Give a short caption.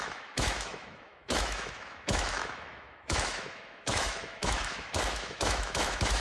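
An AK-47 rifle firing 7.62×39mm rounds as single shots to empty the magazine: about twenty sharp reports, each trailing off in a long echo.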